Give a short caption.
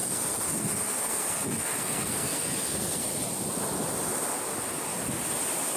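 Ocean surf washing on the beach, with gusts of wind buffeting the microphone.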